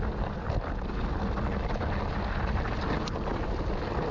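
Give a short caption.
Mountain bike riding down a steep, rocky slope, heard from an on-board camera: wind on the microphone and tyres rolling over stones, with many small knocks and rattles from the bike over the bumps.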